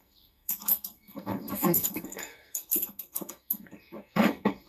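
Small steel bolts and parts clicking and scraping against an aluminium clutch housing as they are fitted and turned by hand. The clicks and knocks are irregular, loudest about two seconds in and again near the end.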